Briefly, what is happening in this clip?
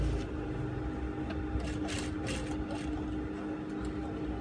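JUKI industrial sewing machine running: a steady motor hum with stretches of stitching and scattered clicks.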